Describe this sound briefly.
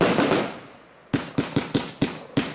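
TB82 Astral 36-shot fireworks cake firing.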